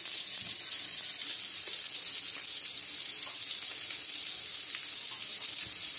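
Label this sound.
frying food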